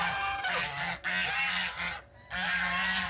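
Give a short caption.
Runs of loud, high honking calls, goose-like, that come in rapid strings with a few short breaks.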